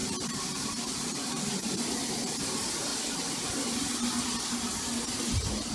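Steady hiss with a faint, wavering low hum, ending in a brief thump just before the sound cuts off.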